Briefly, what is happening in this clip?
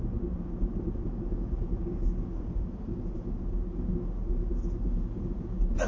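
Steady tyre and engine rumble inside a car cruising on a highway, with a low hum.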